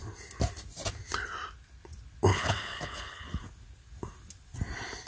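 A man's breathy sigh about halfway through, with a few faint, sharp taps of a fingertip on a diagnostic scan tablet's touchscreen.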